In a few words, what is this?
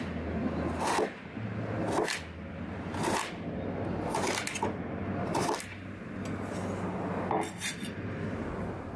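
knife chopping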